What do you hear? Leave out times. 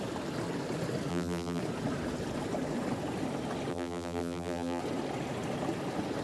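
Glacial snowmelt stream running unseen beneath a boulder field, a steady rushing water sound.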